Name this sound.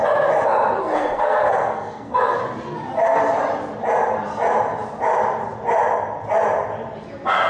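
dog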